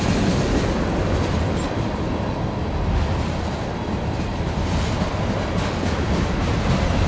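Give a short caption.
Freight train of railroad tank cars rolling past close by: a loud, steady noise of steel wheels on the rails, with scattered clicks.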